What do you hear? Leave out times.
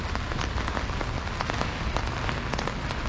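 Heavy rain falling steadily, with many sharp ticks of drops striking close by and a low rumble underneath.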